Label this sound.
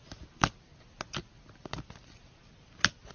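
slime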